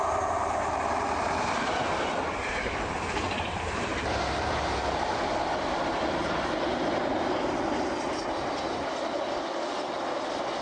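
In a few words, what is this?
freight train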